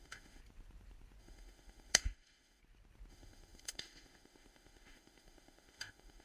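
A single loud shotgun shot about two seconds in, fired at a duck and missing it, with a few fainter sharp cracks before and after.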